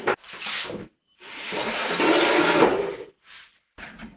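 Rustling and rubbing handling noises: two short rustles, then a longer scraping rustle lasting about two seconds, then a few faint ones.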